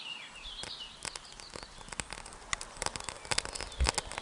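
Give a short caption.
Birds chirping.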